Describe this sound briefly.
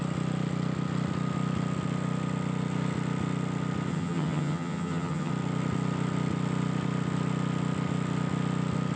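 Wisconsin Robin single-cylinder air-cooled four-stroke engine running steadily at an even speed, with no surging. It has a freshly rebuilt carburettor and a new gas tank.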